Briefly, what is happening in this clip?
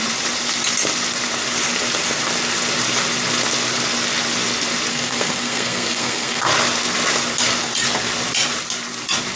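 Beaten egg and tuna frying in a wok with a steady sizzle.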